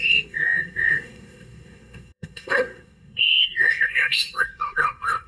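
White-rumped shama (murai batu) whistling: two clear held notes about a second in, then, from a little past halfway, a fast run of varied sliding whistled notes.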